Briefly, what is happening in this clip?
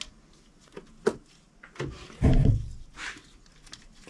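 Old, brittle rubber vacuum hoses and a plastic vacuum-line connector being worked loose by hand in a Jeep Cherokee XJ engine bay. Scattered clicks and crinkly scraping of rubber and plastic.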